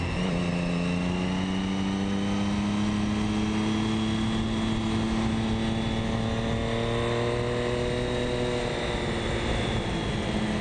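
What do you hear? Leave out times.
Ducati Diavel's V-twin engine, heard from a camera mounted on the bike, pulling through a series of bends with wind rush.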